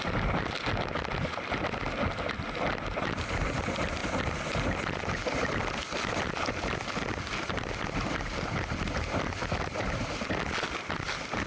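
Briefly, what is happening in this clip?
Water rushing and splashing in a fast-moving craft's wake, with wind buffeting the microphone.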